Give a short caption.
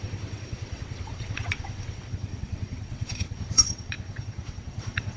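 Nuts, bolts and an iron pipe flange clinking and scraping as they are handled by hand.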